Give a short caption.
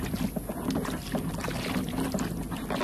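Kayak paddling on a lake: paddle strokes dipping and dripping and small splashes of water against the hull.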